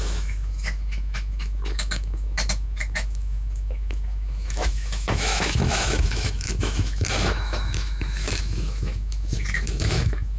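Two three-week-old kittens play-fighting on a fleece blanket in a cardboard box: paws and bodies scuffle and rustle with soft clicks and taps. The scuffling gets busier about halfway through, with a louder bump about five and a half seconds in and another near the end.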